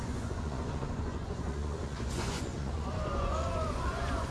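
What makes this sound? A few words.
tram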